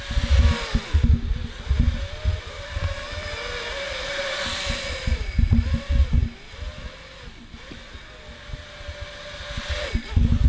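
Small X4 quadcopter drone flying, its electric motors and propellers making a whine that keeps rising and falling in pitch as the throttle changes. Irregular low rumbles of wind buffet the microphone throughout.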